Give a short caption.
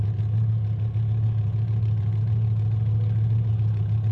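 Demolition derby car engines.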